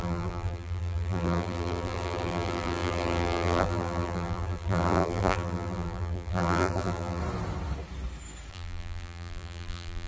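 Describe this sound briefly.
BMW M550i's twin-turbo V8 revved repeatedly at a standstill through a Brillante valved exhaust, each rev rising and falling in pitch.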